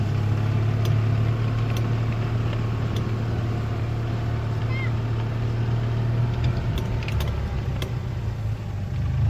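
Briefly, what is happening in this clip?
Small utility vehicle's engine running steadily as it drives across a rough field, with scattered rattles and clicks.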